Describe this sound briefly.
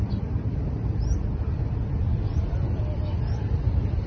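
Outdoor ambience: a steady, high-pitched pulsing insect trill throughout.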